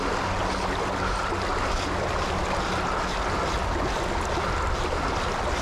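Shallow creek water running steadily over a gravel riffle, with a low wind rumble on the microphone.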